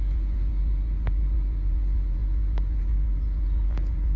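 Steady low rumble of a car idling, heard from inside its cabin, with a faint steady hum and three faint clicks.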